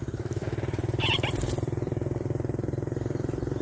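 Small motorcycle engine idling steadily, with a fast, even pulse.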